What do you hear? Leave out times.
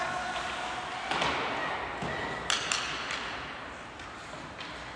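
Ice hockey play in a large arena: several sharp knocks and thuds of pucks and sticks against the boards, under unintelligible shouts from players and spectators.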